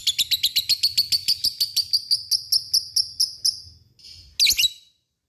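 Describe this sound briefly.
Peach-faced lovebird singing ngekek: long, high, very fast rattling chatter of rapidly repeated notes.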